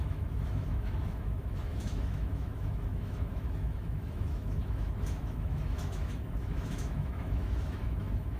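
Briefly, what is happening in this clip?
Towboat's diesel engines running steadily under load as it pushes a barge tow: a low, even rumble heard inside the pilothouse, with a few faint ticks.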